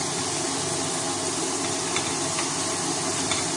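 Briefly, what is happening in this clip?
Potato chunks frying in a shallow layer of hot oil in a pan, a steady sizzle, with a few light clicks of metal tongs against the pan as the pieces are turned.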